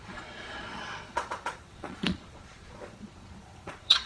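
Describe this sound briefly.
Wooden Jenga blocks being tapped and pushed out of the tower: a few faint, scattered clicks and knocks.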